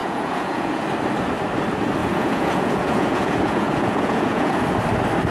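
R46 subway train passing at speed: a steady rumble of steel wheels on rail that grows louder as the cars go by, with clacks over the rail joints in the second half.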